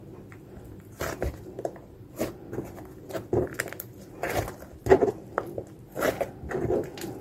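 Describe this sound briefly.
Stiff homemade PVA-glue slime with beads being kneaded and pressed by hand, giving faint, irregular clicks, pops and squishes.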